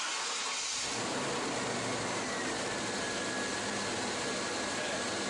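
1995 Chevy Tahoe's 5.7-litre (350) small-block V8 starting, catching about half a second in and then running steadily, with the new oil pressure switch and fuel pump relay in place.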